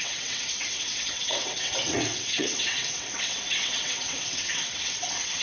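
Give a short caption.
An egg frying in hot oil in a wok, sizzling and crackling steadily, with a few short knocks.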